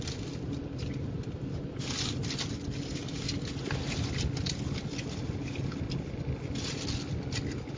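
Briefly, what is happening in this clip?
Steady low hum of a car idling, heard inside the cabin, with scattered light clicks and rustles.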